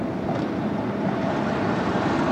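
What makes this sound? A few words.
locomotive horn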